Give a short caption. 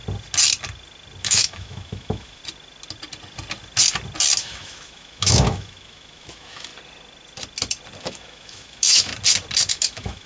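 Hand socket ratchet clicking in short runs as the side-cover bolts of a Husqvarna TC65 two-stroke engine are done up, with a few heavier knocks of metal tools on the casing.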